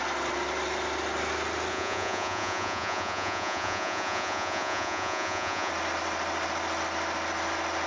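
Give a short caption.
Albach Diamant 2000 mobile wood chipper running, its 770 hp six-cylinder engine working under load while chipping.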